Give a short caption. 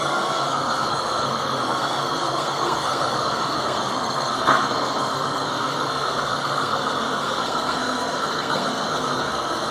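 Motor-driven flap mechanism of an A-26 Invader running steadily as the wing flap travels, a whirring gear drone with a faint high whine.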